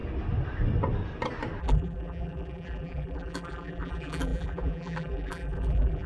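A hand wrench clicking and tapping against metal as a fitting is worked on, in sharp, irregular clicks, some in quick pairs and triplets, over a steady low shop rumble.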